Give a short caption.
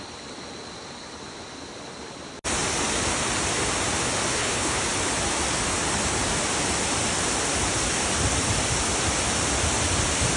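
Waterfall: steady rushing water.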